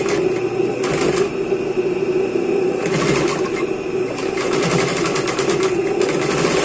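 Sewing machine running steadily with a fast, even stitching rhythm as it stitches through a thick ruffled fabric rug.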